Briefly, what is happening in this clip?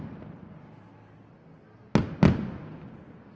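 Aerial firework shells bursting at a steady pace.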